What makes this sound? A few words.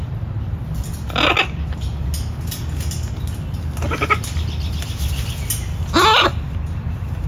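macaw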